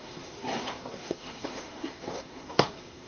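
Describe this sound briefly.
Four-jaw lathe chuck being tightened onto a wooden stick with a T-handle chuck key: about a dozen irregular metallic clicks and knocks as the key is seated and turned and the chuck is rotated by hand.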